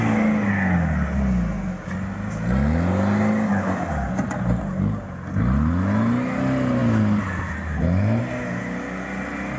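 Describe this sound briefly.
Mahindra 4x4 off-road jeep's engine revving up and down over and over.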